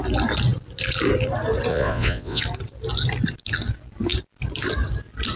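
Close-up chewing and biting of a seaweed-wrapped onigiri rice ball: irregular short wet clicks from the mouth, with brief pauses between bites.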